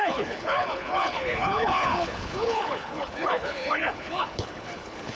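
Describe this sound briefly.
Footballers' shouts and calls across an outdoor pitch during play, in several bursts.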